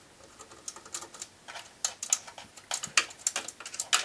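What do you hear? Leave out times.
Irregular small metal clicks and ticks of a screwdriver backing out the screws that hold a power supply to the rear of a desktop PC case.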